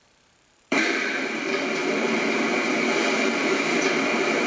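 Hot-water pressure washer running: a steady, loud machine noise that starts suddenly about a second in and holds even, with a constant whine over it.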